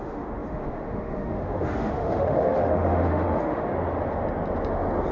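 Rushing wind and road noise on a camera mounted on a mountain bike being ridden along an asphalt street. It grows louder about one and a half seconds in, over a steady low hum.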